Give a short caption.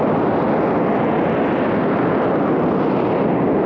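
Loud, steady jet noise of a hovering Harrier's Rolls-Royce Pegasus vectored-thrust engine, swelling and easing slightly.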